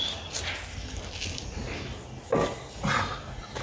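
A powder-coated metal lamp stand being handled and lifted out of the back of a van: a single short knock about two and a half seconds in and a softer knock just after, over a low steady outdoor background.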